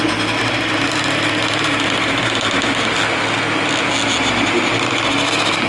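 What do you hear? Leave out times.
3D printer printing.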